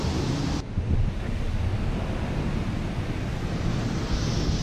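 Wind buffeting a handheld microphone: a steady rushing noise with a low rumble. The noise changes abruptly under a second in, where the recording cuts from one shot to another.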